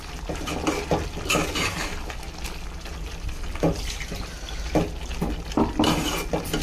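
A steel spoon stirring a thick brinjal and potato curry in a metal pot, clinking and scraping against the pot at irregular moments, over a low steady hum.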